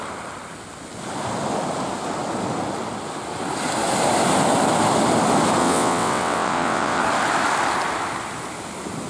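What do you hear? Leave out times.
Small sea waves breaking and washing up a pebbly sand beach.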